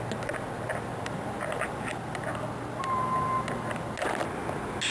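Scattered light clicks and knocks over a steady low hum, with a brief high squeak about three seconds in and a cluster of louder knocks a little after four seconds.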